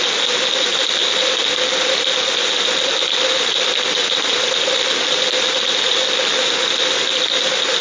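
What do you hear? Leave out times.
Underwater sound picked up by a submerged GoFish Cam: a steady hum and hiss with scattered faint clicks.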